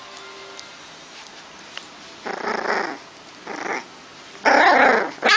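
Small poodle puppy growling as it mouths and tugs at a striped cloth. Two short growls are followed by three louder, higher-pitched growling yaps in quick succession over the last two seconds.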